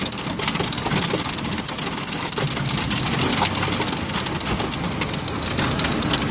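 Heavy rain falling, a steady rush of noise with a dense ticking of drops striking the window glass.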